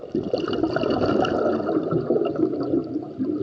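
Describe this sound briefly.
Muffled water noise through an underwater camera's housing: a rushing, gurgling wash that surges and fades in slow swells.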